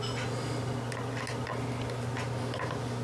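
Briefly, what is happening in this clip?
Light scattered clicks and scrapes of a small screwdriver working at the screws and plastic case of an Android TV box.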